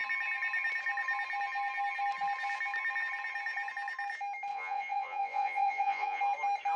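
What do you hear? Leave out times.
Several weather alert radios sounding their warning alarms at once, signalling an incoming flash flood warning.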